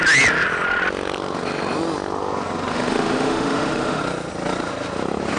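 Dirt bike engine running under way on a rough trail, its note rising and falling with the throttle. A loud, wavering high-pitched sound comes over it in about the first second.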